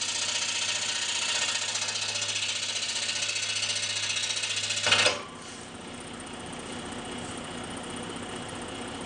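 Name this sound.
scroll saw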